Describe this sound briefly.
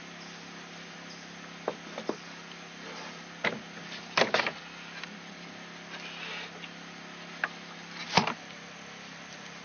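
Insects buzzing steadily at a high, even pitch, with scattered knocks and clatters of wooden pallet boards being laid and shifted.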